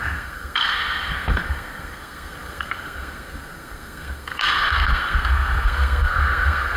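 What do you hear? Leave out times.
Ice hockey skates scraping and cutting across the ice.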